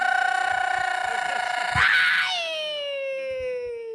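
A man's long, high-pitched scream into a microphone. It holds one pitch, turns ragged about two seconds in, then slides slowly down in pitch as it trails off.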